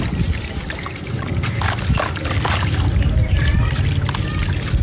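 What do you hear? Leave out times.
Gritty sand-cement chunks crunching and crumbling in the hands, with irregular crackles and grit pattering and splashing into a tub of water.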